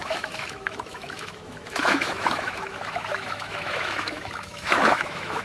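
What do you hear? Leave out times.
Shallow muddy water splashing and sloshing as a woven bamboo basket is swept and scooped through a drained pond, in uneven bouts with short pauses between them.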